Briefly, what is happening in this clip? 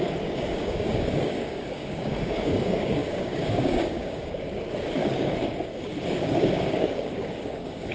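Small lake waves washing in against the shore one after another.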